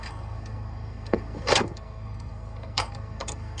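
Steel tow chain clinking and knocking against the bus frame as it is fed through and pulled up: a few sharp metallic clanks, loudest near the middle and about three seconds in, over a steady low engine hum.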